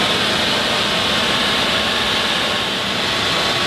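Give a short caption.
Hoover Sensotronic System 3 vacuum cleaner motor running, its speed stepped up from the remote-control handle from setting one to the full 1000-watt setting 5.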